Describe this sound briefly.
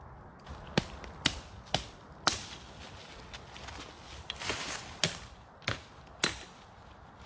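A small axe chopping through branches: about a dozen sharp, single cracks at uneven intervals, in clusters with short pauses between.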